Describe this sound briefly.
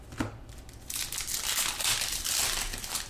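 Foil trading-card pack wrappers of 2014 Select Football packs crinkling and tearing open in the hands, in two bursts.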